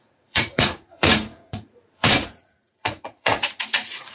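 Hammer striking a centre punch on steel plate through a paper template, marking hole positions for drilling: about five sharp blows over the first two and a half seconds. These are followed by lighter, quicker knocks and clinks of the metal being handled.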